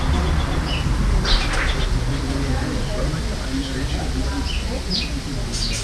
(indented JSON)
{
  "title": "Haaksbergen, Nederland - In the backyard 1",
  "date": "2012-05-26 16:06:00",
  "description": "Birds, wind and neighbours chatting in the backyard of my parents house.\nZoom H2 recorder with SP-TFB-2 binaural microphones.",
  "latitude": "52.16",
  "longitude": "6.73",
  "altitude": "24",
  "timezone": "Europe/Amsterdam"
}